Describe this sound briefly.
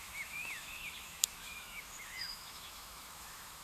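Outdoor ambience of several small birds chirping and singing in short, varied phrases over a steady low rumble.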